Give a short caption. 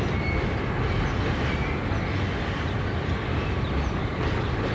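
EMD two-stroke diesel locomotive engines running with a steady low rumble that neither rises nor falls.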